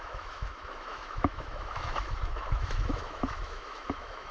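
Shallow rocky river running over stones, a steady rush of water with a low rumble beneath it and scattered short clicks.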